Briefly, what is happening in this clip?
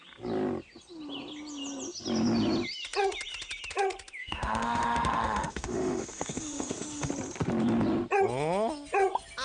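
Cattle mooing.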